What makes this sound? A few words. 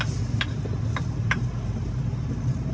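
rooster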